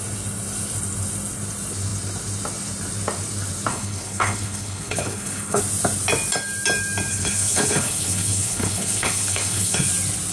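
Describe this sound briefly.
Diced onion frying in oil in a saucepan.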